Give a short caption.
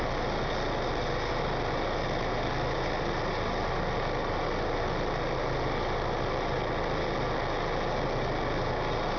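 Eurocopter EC135 medevac helicopter running on the ground: a loud, steady turbine whine and rotor noise that does not change, the engines at ground idle before lift-off.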